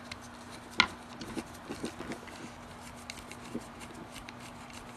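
Light clicks and taps of a square-tip screwdriver being seated in the terminal lug screw of a two-pole circuit breaker, with one sharper click about a second in and a few softer knocks after it.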